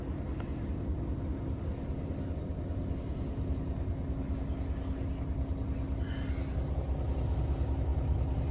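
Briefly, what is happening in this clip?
Scania R450's 13-litre six-cylinder diesel idling steadily, heard from inside the cab as a low, even rumble with a faint constant hum.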